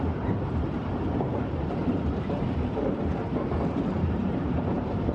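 Octopus (Spider) amusement ride running at speed, its spinning arms and tub cars giving a loud, steady mechanical rumble.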